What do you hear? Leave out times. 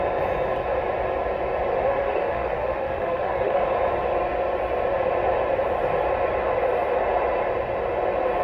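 Uniden Grant XL CB radio receiving: a steady hiss of static with faint, unintelligible voices.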